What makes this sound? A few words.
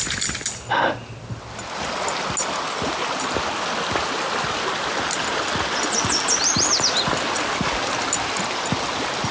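creek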